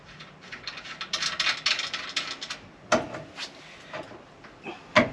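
Small metal tools and hardware rattling and clicking against each other for about three seconds, then two sharp metallic clinks about two seconds apart, the second the loudest.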